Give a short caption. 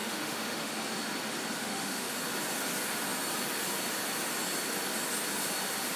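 Industrial glass-processing machinery running: a steady, loud rushing hum like a large blower, with a few faint steady tones on top.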